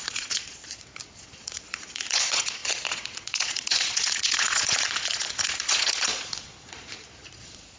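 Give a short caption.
Plastic packaging being handled: a filled zip-lock plastic bag crinkles and rustles as it is squeezed and worked open, in dense bursts with sharp clicks between them.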